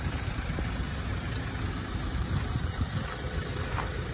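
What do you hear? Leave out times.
Ford Ranger 2.2 TDCi four-cylinder diesel engine idling steadily.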